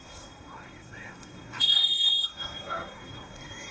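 A single loud, steady, high-pitched referee's whistle blast lasting under a second, about two seconds in, over shouting from players and the sideline.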